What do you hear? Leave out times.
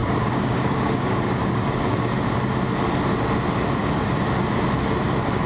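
Ag-Cat agricultural biplane's engine running at a steady, loud, unchanging pitch.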